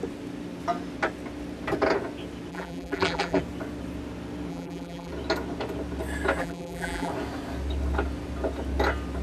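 Irregular metallic clicks and clinks of a receiver hitch's mounting bolt and hardware being fitted into the last hole in the car's frame and threaded in by hand, over a steady low hum.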